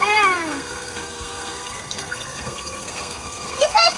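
Water running steadily through a toy somen-noodle slider, with a faint steady hum from its small water pump. About a quarter second in, a short high cry slides down in pitch, and another cry begins at the very end.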